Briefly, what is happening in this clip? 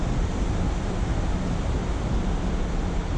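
Steady rushing of the Henrys Fork's rapids and Upper Mesa Falls.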